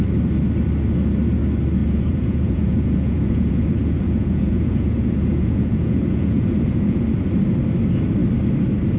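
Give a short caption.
Cabin noise of a Boeing 737-800 climbing after take-off: its CFM56-7B turbofan engines and the airflow heard through the fuselage beside the wing, a loud, even, deep rumble with a few faint steady tones above it.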